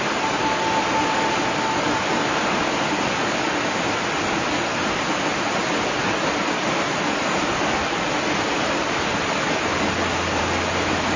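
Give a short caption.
Loud, steady rushing noise, even across the whole range and strongest in the highs, with faint long held tones drifting in and out.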